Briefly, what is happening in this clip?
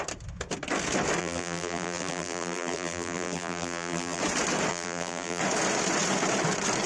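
Heavy rain mixed with hail falling on a car's roof and windscreen, heard from inside the car as a dense, steady hiss and patter.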